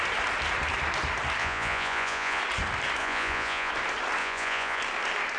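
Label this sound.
audience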